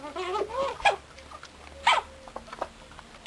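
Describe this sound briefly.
Domestic chickens clucking and calling, with several loud, sharp calls standing out above the flock's softer chatter: the hen's so-called trumpeting.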